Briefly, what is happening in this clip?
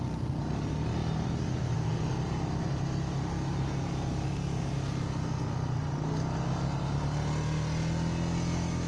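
ATV (four-wheeler) engine running steadily as it drives along.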